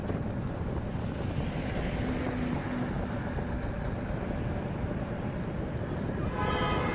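Steady road noise of a vehicle driving along a highway, tyres and engine running. About six and a half seconds in, a vehicle horn starts sounding, a long steady multi-tone note.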